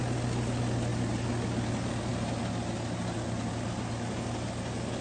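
Swaraj 963 4x4 tractor's diesel engine running steadily under load while it drives a tractor-drawn straw reaper, whose cutting and threshing mechanism adds a loud, dense rushing noise over the engine's low drone.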